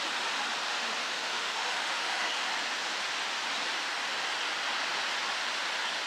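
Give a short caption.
Waterfall plunging into a rock pool: a steady, even rush of falling water that does not change.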